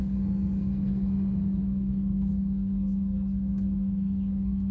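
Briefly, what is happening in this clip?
Cabin noise of an Airbus A320-232 taxiing, heard from a window seat over the wing: its IAE V2500 engines running at low thrust, a steady drone with a strong low hum and rumble beneath.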